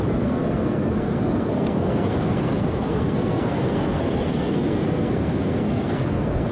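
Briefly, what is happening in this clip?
Steady surf washing against a rocky shore, with wind noise rumbling on the microphone.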